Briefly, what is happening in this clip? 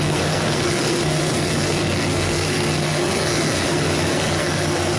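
Boeing 747-400 jet engines running loud and steady, an even rushing noise over a constant low hum.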